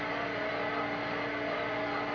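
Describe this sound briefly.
Doosan excavator's diesel engine running steadily under load, driving a hydraulic auger that bores into frozen soil.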